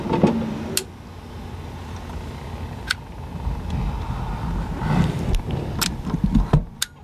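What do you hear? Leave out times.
Scattered clicks, knocks and rustling as hands handle wires and a plastic multi-pin wiring connector on a switch under a car's dashboard.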